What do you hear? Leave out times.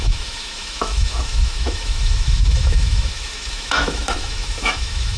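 An old rusty can opener punching and working a bigger hole in a tin of coconut cream: scattered sharp metallic clicks and knocks.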